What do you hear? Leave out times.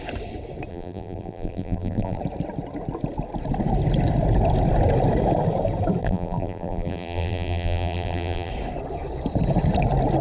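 Scuba diver breathing through a regulator underwater.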